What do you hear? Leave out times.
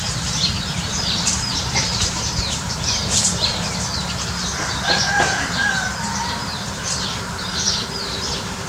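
Many small birds chirping in quick, high, overlapping notes, over a steady low rumble.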